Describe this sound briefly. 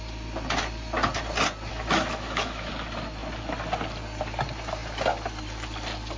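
JCB backhoe loader's diesel engine running steadily while its steel rear bucket scrapes and digs into loose broken stone, with repeated clattering of rocks against the bucket.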